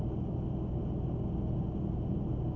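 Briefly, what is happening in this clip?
Steady background hum and hiss with a low rumble, unchanging throughout; no speech.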